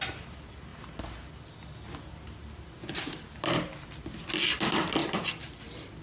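Fabric scissors handled on a plastic cutting mat: one sharp click about three seconds in, then a quick run of clicks and rustling about a second later.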